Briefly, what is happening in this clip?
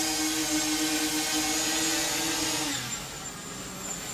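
H-frame quadcopter's four brushless electric motors and propellers whining steadily in flight.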